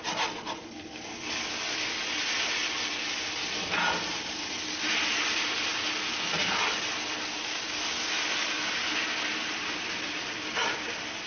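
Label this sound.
hiss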